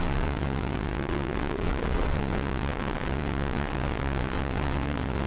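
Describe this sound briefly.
Racing quadcopter's brushless motors and propellers running continuously, picked up by the onboard camera's microphone, with short swoops in pitch as the throttle changes.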